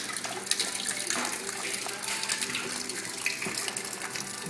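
Liquid trickling and splashing steadily, with scattered light clicks of metal tools.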